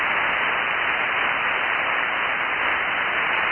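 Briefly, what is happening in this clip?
Steady hiss of band noise from an Icom IC-7700 transceiver receiving 6-metre upper sideband, with no station coming through. The hiss has no highs above about 3 kHz, the receiver's 3 kHz filter width.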